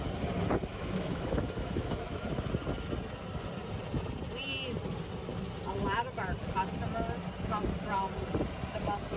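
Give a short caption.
Steady low rumble of wind buffeting the microphone while riding along, with muffled voices underneath.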